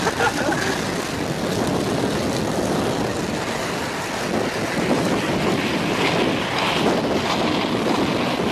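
Steady rushing of wind over the microphone at skating speed, mixed with the roll of inline skate wheels on asphalt.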